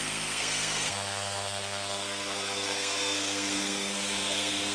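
Electric car polisher running with a foam pad on painted bodywork, a steady motor hum that steps up to a higher speed about half a second in.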